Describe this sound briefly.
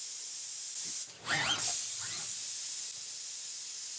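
Automated hard-drive screwdriving robot cell running.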